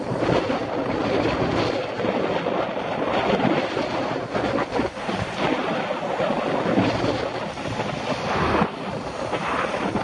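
Wind buffeting the microphone of a camera on a moving bicycle, a dense rushing noise broken by short knocks and rattles as the bike rides over the rough, patched road surface.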